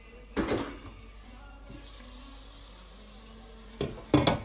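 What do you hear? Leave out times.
Cookware clanking on a stove top.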